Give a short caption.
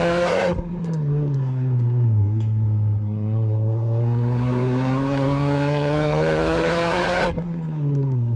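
Mini's engine under hard acceleration and lifting off through an autocross course, its note climbing and dropping again and again.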